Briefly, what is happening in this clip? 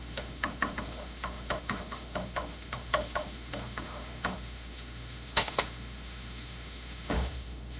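Butter melting with a faint sizzle in a nonstick frying pan while a slotted spatula pushes it around. The spatula knocks and scrapes against the pan.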